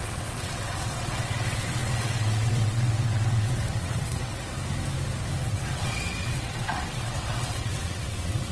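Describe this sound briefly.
Char siu pork and its red marinade sizzling in a frying pan as the sauce cooks down, with a low steady rumble under the first part. After a cut.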